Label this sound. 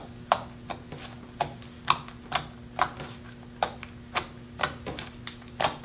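slime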